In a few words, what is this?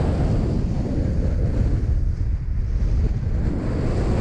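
wind noise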